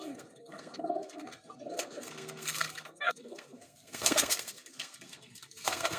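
Domestic pigeons cooing, a low call about midway, with short bursts of rustling and wing-flapping, the last one near the end as a released pigeon takes off.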